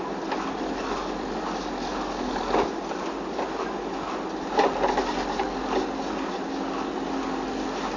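Backhoe loader's diesel engine running steadily under hydraulic load as its boom lifts a young palm tree out by the root ball, with a few sharp knocks about two and a half and four and a half seconds in.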